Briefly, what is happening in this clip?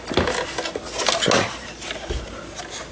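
Handling noise from a 1:18 Kyosho BMW X6 diecast model car being lifted and turned over in the hands: scattered light clicks, taps and rubs.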